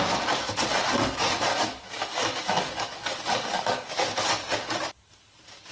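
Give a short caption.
Rubber-gloved hands sweeping and rubbing loose black crumbly material and shavings across a wooden tabletop.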